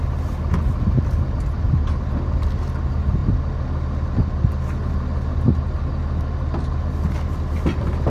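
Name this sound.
calf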